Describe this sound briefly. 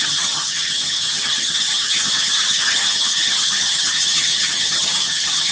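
Steady, high-pitched insect chorus, a continuous shrill buzz that never changes.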